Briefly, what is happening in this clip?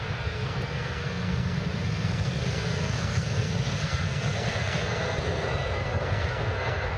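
Airbus A300B4-203F freighter's twin General Electric CF6-50 turbofans at take-off thrust during the take-off roll.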